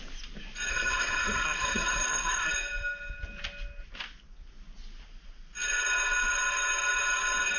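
An electric bell rings twice. Each ring lasts about two seconds, and the rings are about three seconds apart.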